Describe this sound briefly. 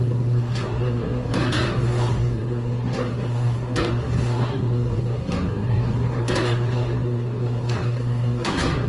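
Egg grading machine running with a steady motor hum.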